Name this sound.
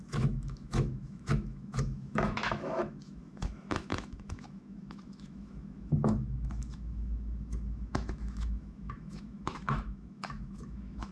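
slime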